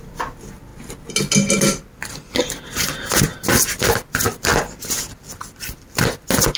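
A deck of cards being handled and shuffled: a string of soft, irregular clicks and flicks of card stock.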